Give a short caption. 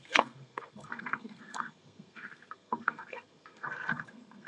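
Paddleboard paddle working through calm lake water: small splashes, drips and gurgles.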